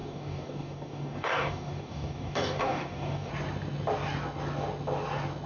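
A wooden spatula stirring cauliflower florets in water in a nonstick frying pan. A single sharp knock against the pan about one and a half seconds in is the loudest sound, followed by several softer scrapes and taps.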